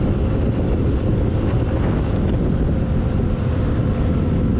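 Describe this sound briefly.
Motorcycle engine running steadily at cruising speed, mixed with heavy wind rush on the microphone.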